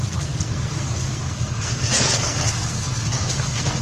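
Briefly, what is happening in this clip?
A steady low rumble under a few brief rustles of dry leaves as macaques move over the leaf litter.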